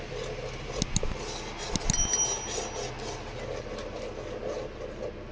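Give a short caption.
Kitchen utensils knocking and clinking against cookware.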